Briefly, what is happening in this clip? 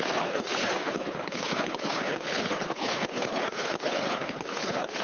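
A 130-shot consumer fireworks cake of 25/30 mm calibre firing.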